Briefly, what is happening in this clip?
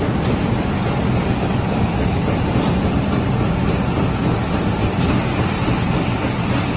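Bakery machinery running with a steady hum.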